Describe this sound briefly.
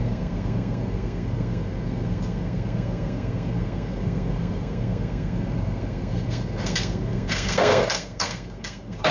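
Metal clanks and knocks from an aluminium transmission oil pan and a metal can being handled on a workbench.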